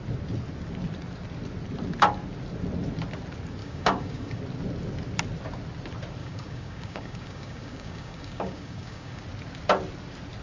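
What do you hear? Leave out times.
Thunder.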